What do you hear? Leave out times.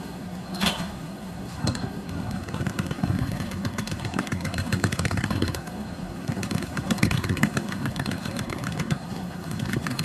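Wire whisk beating a thick mayonnaise, crema and lime sauce in a glass bowl: a fast, even run of clicking from the wires against the bowl.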